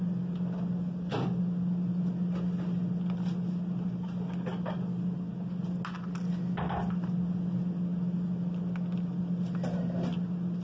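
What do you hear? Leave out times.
A steady low hum with scattered light clicks and taps as craft pieces such as cowrie shells and gems are handled and set down.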